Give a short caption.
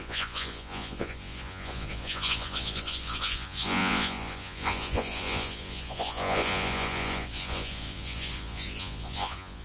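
Close-up wet mouth sounds of licking and biting a giant gummy candy: a dense run of wet smacks and sticky clicks.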